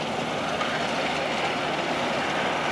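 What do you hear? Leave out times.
Miniature park train's locomotive running steadily as it travels past.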